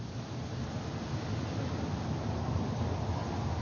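Steady rushing of wind, picked up by a phone's microphone ahead of an approaching thunderstorm, growing slightly louder over the few seconds.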